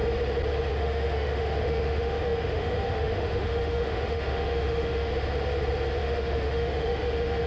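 Kawasaki GPZ900R's inline-four engine running at a steady cruise, heard from the rider's seat, holding one constant note. It cuts off abruptly near the end.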